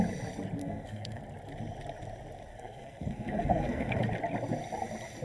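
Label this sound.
water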